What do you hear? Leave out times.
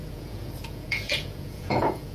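Metal teaspoon clinking against a ceramic sugar bowl and drinking glasses as spoonfuls of sugar are scooped and tipped into two glasses. Scattered light clinks and taps.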